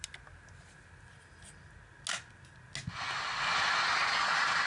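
Becker Grand Prix car radio going quiet while its controls are worked, with a few sharp mechanical clicks, a double one about two seconds in and another just under a second later. Then a steady static hiss comes up from the speaker as the tuner settles on a weak FM signal from an indoor, unboosted antenna.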